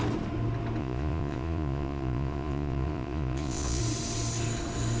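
Compressed nitrogen hissing out of an air conditioner's opened refrigerant lines during a purge. The hiss starts suddenly about three and a half seconds in, over a steady low machine hum that swells and fades about one and a half times a second.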